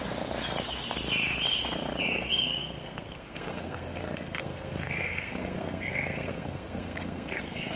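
Cats purring steadily while they eat, with small crunching clicks, and a few short high chirps over the top.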